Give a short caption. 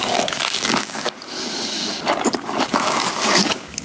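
Crisp food sounds in quick succession: sharp cracks and crunches, with fresh lettuce leaves tearing and crinkling.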